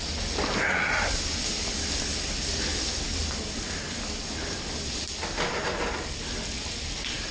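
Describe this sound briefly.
Sliced onions sizzling steadily as they sauté in butter in a frying pan.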